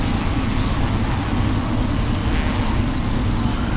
Green Ln, Malton, UK - bee swarm ...
bee swarm ... SASS to Zoom F6 ... bees swarming on the outside of one of the hives ...
England, United Kingdom, 10 July 2020, 06:27